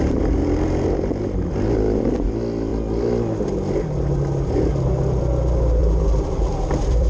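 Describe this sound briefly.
Kawasaki KLX110 pit bike's single-cylinder four-stroke engine running under way on a dirt trail, its pitch rising and falling as the throttle is worked, over a steady low rumble.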